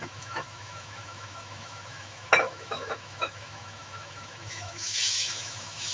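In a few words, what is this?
wok stirring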